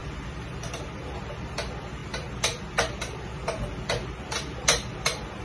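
Light, irregular clicks of a metal teaspoon tapping against the rim of a container as a spice powder is spooned into a blender jar, sparse at first and then about two or three a second.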